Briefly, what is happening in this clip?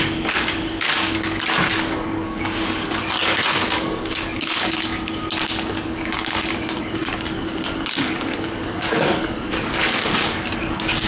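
Clear plastic zip-lock bags crinkling and rustling in irregular bursts as they are handled.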